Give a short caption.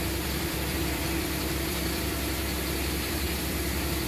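A vehicle's engine and road noise heard from inside the cabin while driving at a steady speed: a constant low drone with a steady hum, no changes in pitch.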